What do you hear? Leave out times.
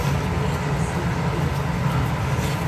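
A steady low rumble runs throughout. Over it come a few faint, scattered clicks and smacks from dogs licking and chewing cake out of cardboard boxes.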